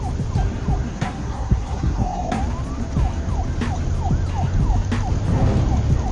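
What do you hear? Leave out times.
A siren: a long falling wail.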